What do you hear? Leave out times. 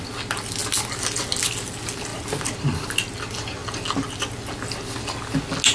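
Close-up chewing and biting of crispy fried chicken, with irregular sharp crunches of the breading and mouth sounds scattered throughout, over a faint steady low hum.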